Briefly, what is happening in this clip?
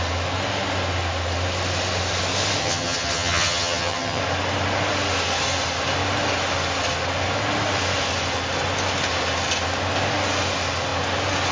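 Engine of a tracked forestry harvester running steadily.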